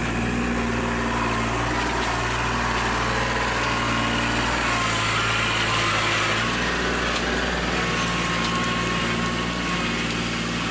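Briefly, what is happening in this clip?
Kubota compact tractor's diesel engine running steadily under work, its pitch shifting up and down a few times as the loader-backhoe is driven.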